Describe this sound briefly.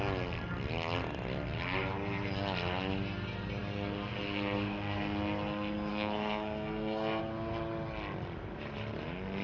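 Radio-controlled 3D aerobatic model plane flying.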